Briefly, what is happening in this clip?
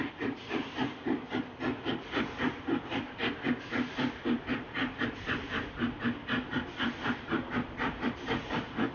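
Rebuilt LMS Royal Scot class three-cylinder steam locomotive 46115 'Scots Guardsman' working slowly at near walking pace.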